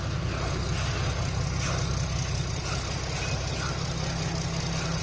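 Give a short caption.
Diesel engine starting up with a sudden catch.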